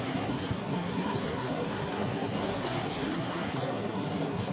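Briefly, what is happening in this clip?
Steady rush of water tumbling over rocks in a mountain stream's rapids.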